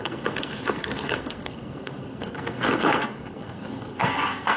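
Hands taking foil booster packs out of a metal tin: scattered light clicks and taps on the tin, with short rustling bursts about three seconds in and again near the end.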